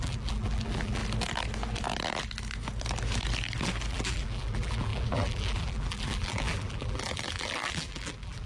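Parcel packaging being torn and crumpled by hand: long rustling tears about one and a half seconds in and again near the end, scattered crinkles, and a sharp snap about three and a half seconds in, over a steady low hum.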